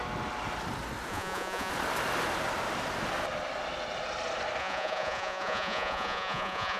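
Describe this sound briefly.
Police helicopter running steadily.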